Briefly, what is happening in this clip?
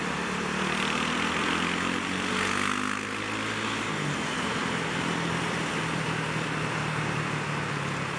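Honda CB300R motorcycle's single-cylinder engine running under way.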